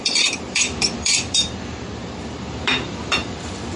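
Metal utensils clinking against a ceramic mixing bowl: a quick run of about six clinks in the first second and a half, then two more near the end.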